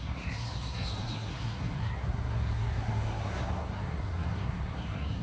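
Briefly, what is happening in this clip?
Birds chirping in bursts over a steady low rumble.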